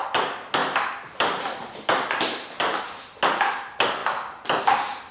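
Table tennis rally: the ball clicking sharply off the paddles and the table in a steady rhythm of close pairs, about one pair every two-thirds of a second.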